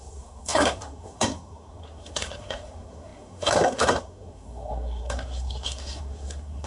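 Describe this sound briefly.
A few sharp knocks and clatters.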